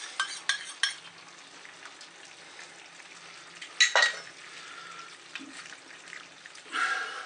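A spoon clinks and scrapes in a small metal cup of cornflour slurry, over a faint steady sizzle from the stir-fry sauce in the pan. There is a sharp clink about four seconds in. Near the end a silicone spatula stirs through the vegetables and sauce.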